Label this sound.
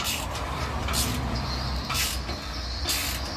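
ratchet wrench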